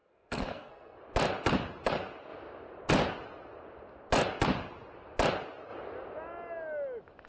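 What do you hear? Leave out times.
Semi-automatic gunfire from PSA AK-pattern guns in 7.62x39: about two dozen loud shots in irregular strings, some in quick pairs and triples.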